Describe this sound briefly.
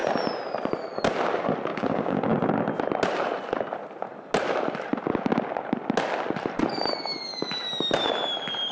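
Fireworks going off overhead in a dense, continuous run of bangs and crackles. Several falling whistles cut through.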